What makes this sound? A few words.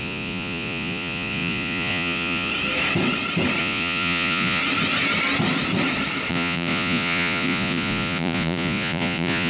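train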